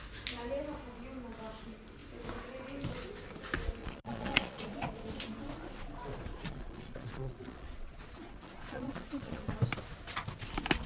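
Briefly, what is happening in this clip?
Indistinct chatter of people close by, with footsteps on stone paving and stone steps.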